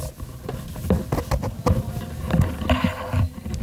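Irregular footsteps and soft knocks of people getting up and moving about in a hall, about one every half to one second.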